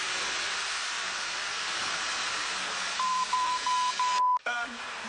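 A steady static hiss that cuts in suddenly, with a high steady beep sounding four times in quick succession in the second half. Both stop abruptly, and a voice starts talking just before the end.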